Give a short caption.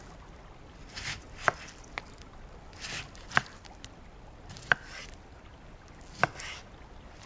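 Kitchen knife slicing fresh fruit on a wooden cutting board.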